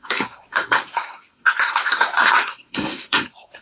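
Hard plastic fishing lures with treble hooks clicking and clattering as they are handled and pulled apart, a run of light sharp clicks that is densest about halfway through.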